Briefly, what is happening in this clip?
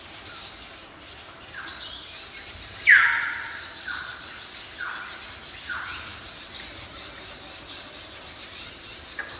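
Birds calling.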